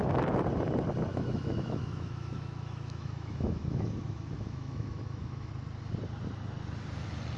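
Wind buffeting the microphone on a moving Honda scooter for about two seconds, then it drops away, leaving the scooter's steady engine hum and road noise; loud wind noise returns suddenly at the very end.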